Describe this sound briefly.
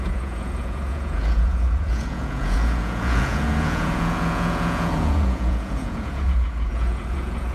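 Fiat Fiatagri 80-90 DT tractor's diesel engine, heard from inside the cab. It runs steadily at low revs.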